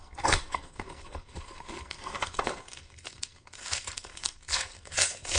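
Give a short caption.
A trading-card pack being opened by hand: its crinkly foil wrapper is torn and crumpled in irregular rustling bursts.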